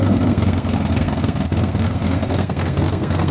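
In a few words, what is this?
car engine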